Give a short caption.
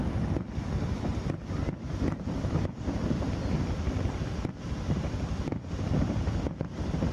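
Fireworks display heard as a continuous dense rumble and crackle of many shells bursting together, heaviest in the low end.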